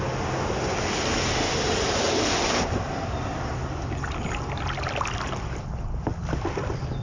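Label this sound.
wind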